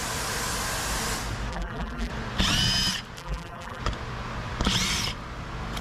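Ridgid cordless driver spinning a socket in two short bursts, backing out the fasteners that hold the lower bumper cover and undertray. Each burst is a brief whine that bends in pitch as the motor speeds up and slows. A steady hiss runs through the first second and a half.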